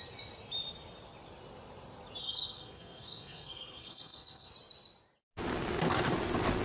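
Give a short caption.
Songbirds singing, with high, rapid trilled chirps repeated over and over.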